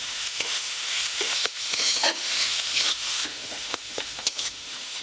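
Chopped tomatoes and spice paste sizzling in hot oil in a metal wok, stirred with a metal spatula that scrapes and clicks against the pan again and again.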